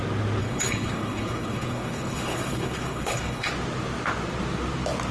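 Light clinks of kitchen utensils on the counter: a short metallic ring about half a second in, as of a small steel bowl being set down, then four or five soft taps, over a low room hum.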